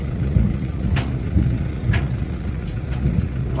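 Steady low hum, like a motor or engine running, with a couple of brief sharper sounds about one and two seconds in.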